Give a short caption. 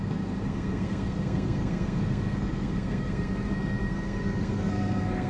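Helicopter engine and rotors heard from inside the cabin in flight: a loud, steady drone with a strong low hum and several steady high whining tones.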